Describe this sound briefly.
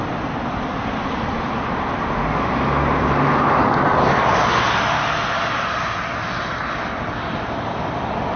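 Passing road traffic, including a fire department Chevrolet Tahoe SUV: engine and tyre noise swelling and fading several times as vehicles go by, with no siren.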